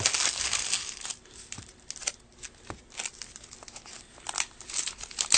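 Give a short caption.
Plastic trading-card pack wrappers being opened and crumpled by hand, a crinkling crackle that comes in irregular bursts with short pauses between.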